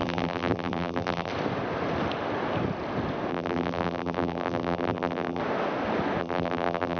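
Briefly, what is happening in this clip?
Ocean surf.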